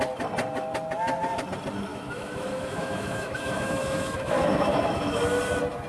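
Steam train: a locomotive whistle sounds several tones at once for about two seconds, over the rumble and clatter of the train running on the rails.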